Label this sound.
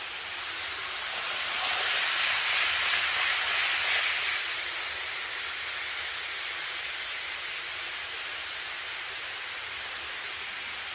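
model train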